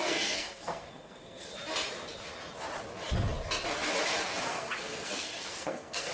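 Breaths rushing through a corrugated rubber tube into a rubber rebreathing bag, with the rubbing of heavy latex as the body moves. A single dull thump about halfway through is the loudest sound.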